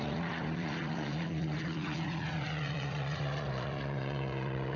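P-51D Mustang's Packard Merlin V-12 engine and propeller running at high power in a low flyby, a steady drone that slides slowly down in pitch as the plane goes past.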